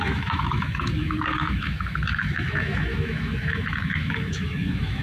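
Chocolate milk poured from a blender jug over ice cubes in a glass jar: a faint pour with scattered small clicks and crackles from the ice.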